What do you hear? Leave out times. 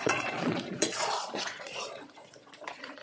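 Chicken curry simmering in a metal kadai, a steady bubbling hiss.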